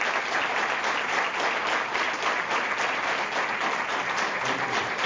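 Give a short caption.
Audience applauding, a dense and steady clapping of many hands, loud throughout.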